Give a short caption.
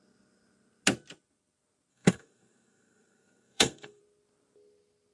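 Cassette deck transport buttons on a Teac MX-D10 mini hi-fi being pressed.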